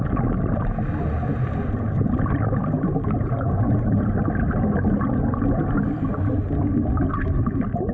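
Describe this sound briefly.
Muffled, continuous underwater rumble and gurgling.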